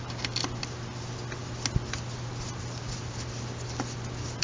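Scattered faint clicks and taps of a Phillips screwdriver turning a screw into the painted metal legs of a beverage washtub stand as the parts are held and shifted. A low steady hum sits underneath.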